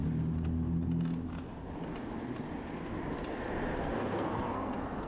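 Traffic and road noise heard from a moving bicycle. A motor vehicle's low engine hum fades out about a second in, leaving a steady rush of wind and tyre noise that swells as another vehicle passes near the end, with scattered light ticks.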